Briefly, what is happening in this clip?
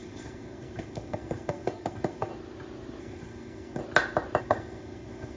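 Light clicks and taps of a small metal moka-pot coffee funnel as spent espresso grounds are scraped and tapped out of it.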